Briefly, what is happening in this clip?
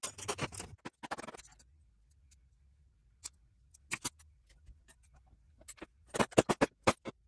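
Metal parts clinking and clattering on a steel bench plate in several short bursts.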